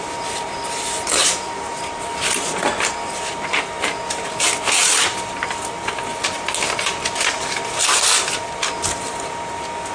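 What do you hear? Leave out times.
Old book pages being torn into strips and handled by hand.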